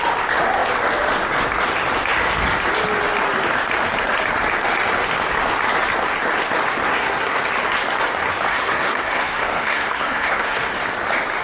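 Audience applauding, starting all at once and dying away about a second before the end.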